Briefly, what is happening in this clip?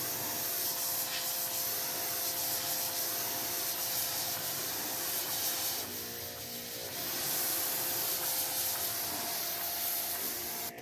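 Pressure washer spraying water against a boat's hull.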